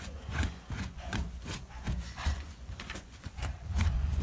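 A cloth damp with isopropyl alcohol rubbing over a printed circuit board in short, irregular scrubbing strokes, wiping off old adhesive residue.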